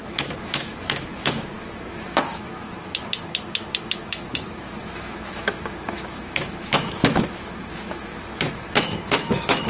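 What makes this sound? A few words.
hammer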